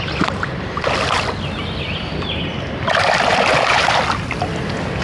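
A hooked trout thrashing and splashing at the surface of a shallow stream for about a second, starting about two and a half seconds in. A sharp click comes near the start and a short splash about half a second in.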